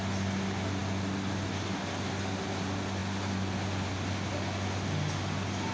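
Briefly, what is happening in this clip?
Steady deep hum of sugar mill machinery, running evenly throughout.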